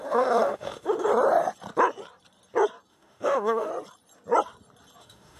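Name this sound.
dog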